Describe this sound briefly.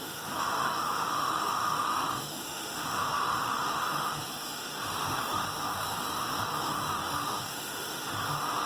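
Gas welding torch flame hissing steadily while brazing a joint on a metal lota.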